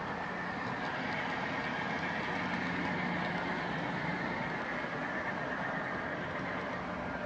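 Sound-equipped model locomotive's engine sound playing steadily as the model passenger train runs along the layout.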